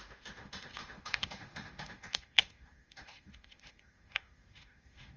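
Light clicking and scratching of a small metal hand tool against the back of a Casio G-Shock watch case as the case back is being removed. A quick run of small clicks, the sharpest about two and a half seconds in, then a few scattered ones, with one more clear click near the end.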